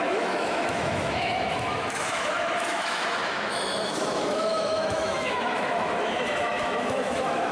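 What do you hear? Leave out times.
Futsal being played on a hard indoor court: players' voices call and shout across an echoing hall, over the ball being played and shoes squeaking briefly on the floor.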